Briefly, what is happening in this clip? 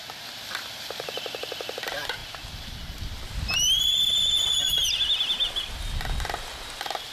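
Waved albatrosses courting: sharp clicks and rapid clattering runs from their bills as they fence, with several arched, whistled calls.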